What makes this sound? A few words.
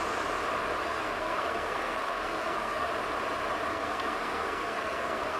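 jeep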